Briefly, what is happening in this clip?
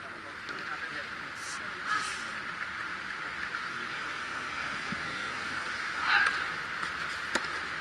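Outdoor clay-court tennis match: a steady background hiss with a few isolated sharp hits of racket on ball.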